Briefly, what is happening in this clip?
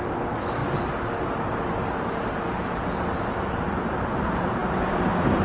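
Steady low rumble of distant vehicles.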